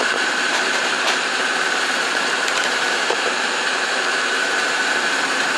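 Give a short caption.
Bagotte BG700 robot vacuum running: a steady whir of its suction fan with a constant high whine, broken by a few short sharp clicks.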